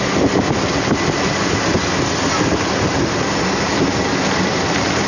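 Auto-rickshaw riding along: steady engine and road noise from inside the open cabin, with a few light rattles in the first second or so.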